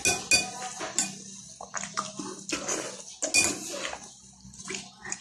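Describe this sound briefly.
Metal spoon clinking and scraping against a plate while eating, in short irregular clinks spread over the whole stretch.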